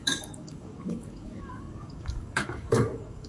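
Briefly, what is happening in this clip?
Eating by hand at a table: a few short, noisy mouth sounds and light clatters of food and utensils on a plastic plate and a stone mortar.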